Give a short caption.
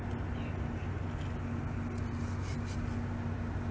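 Steady drone of an airliner cabin in flight.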